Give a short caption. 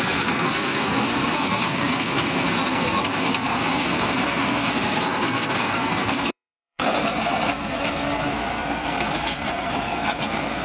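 Tractor's diesel engine running steadily under load as it drives a rotavator tilling dry soil, a dense, even machine noise.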